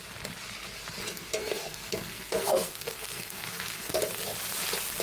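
Sliced onions with ginger and garlic paste sizzling in hot oil in a metal kadai, with a spatula scraping and knocking against the pan as it stirs. The sizzle grows louder as it goes.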